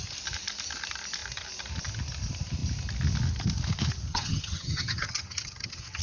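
Aerosol spray-paint can in use: quick, irregular clicks with short bursts of hiss.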